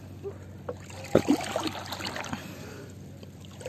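Light, irregular splashing and trickling of sea water, with a few small knocks, busiest in the middle.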